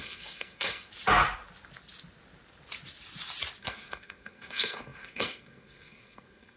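Tarot cards being handled: the deck is shuffled and a card drawn and laid down on the table, in short swishes and clicks. A single sharp knock about a second in is the loudest sound.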